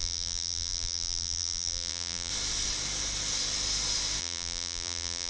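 Hot-air rework station blowing a steady hiss of hot air onto a small surface-mount chip to melt its solder for removal.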